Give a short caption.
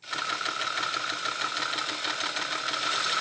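A LEGO V-twin engine model driven by an electric motor, with its plastic pistons and gears clattering rapidly and a steady whine.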